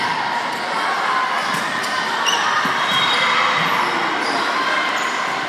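Echoing gymnasium din during a volleyball rally: the thuds of volleyballs being struck and bouncing on the hardwood court over a steady mix of many voices from players and spectators.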